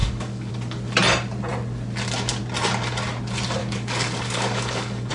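Kitchen clatter: scattered short clinks and knocks of dishes and utensils being handled, at irregular intervals over a steady low hum.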